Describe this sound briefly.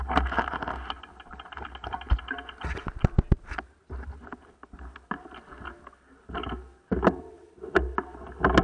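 Mountain bike riding noise picked up by a bike-mounted action camera.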